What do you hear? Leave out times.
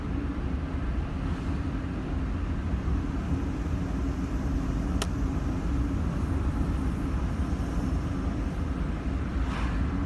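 Steady low rumble of engine and tyre road noise inside a moving car's cabin.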